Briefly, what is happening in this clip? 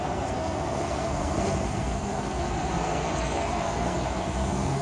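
Steady rumble of slow city traffic with idling and creeping engines.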